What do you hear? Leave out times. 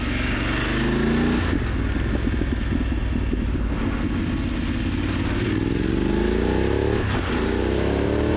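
A BMW F 850 GS Adventure's parallel-twin engine under way, rising in pitch and dropping back several times as the bike accelerates through the gears.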